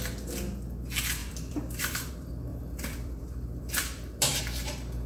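Green plantain being peeled over a sink: short, irregular wet scrapes and squishes as the tough green peel is pried and pulled away from the flesh.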